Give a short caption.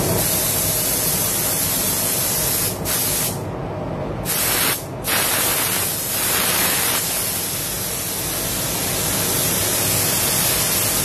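Iwata Supernova LS400 spray gun hissing steadily as compressed air atomises clear coat onto a car panel.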